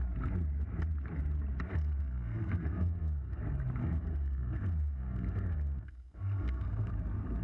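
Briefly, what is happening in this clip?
Water sloshing and lapping around a waterproof action camera held at the surface, heard as a muffled, wavering low rumble.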